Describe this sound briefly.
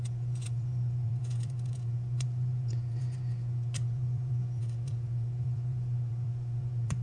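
A steady low hum under scattered small clicks and scrapes of metal tweezers picking at the cracked glass of a Samsung Galaxy S7's rear camera lens cover.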